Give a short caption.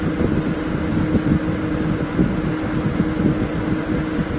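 A steady mechanical kitchen hum, with a nylon spatula stirring broth and noodles in a wok and a few light knocks against the pan.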